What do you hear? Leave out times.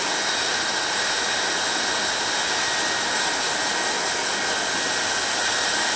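Hand-held hair dryer blowing steadily.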